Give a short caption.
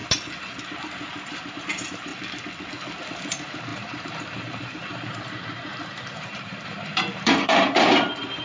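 Bread slices frying in hot oil in a steel kadhai with a steady sizzle.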